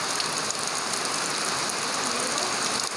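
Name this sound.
rain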